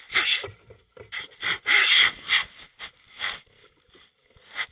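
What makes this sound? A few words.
microphone rustle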